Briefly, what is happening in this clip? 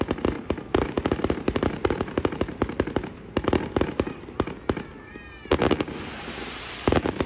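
Aerial fireworks shells bursting in rapid, overlapping succession, a dense barrage of bangs and crackling.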